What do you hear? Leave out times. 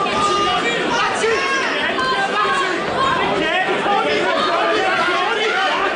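Crowd of ringside spectators talking and calling out, many voices overlapping in a large hall.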